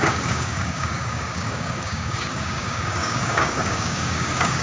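Tracked excavator running, its diesel engine a steady low drone, with a few short sharp cracks as its bucket breaks branches off a tree.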